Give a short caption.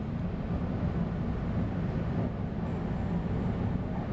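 Steady running noise of a train in motion, heard from inside the carriage: an even low hum and rumble that holds level throughout.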